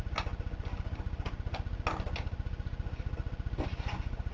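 Sharp metal clicks and taps, about six of them, from snap ring pliers working at a snap ring inside a Ford C4 automatic transmission case. They sit over a louder, steady low mechanical hum.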